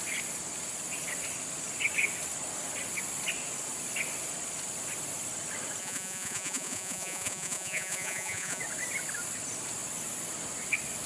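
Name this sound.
insects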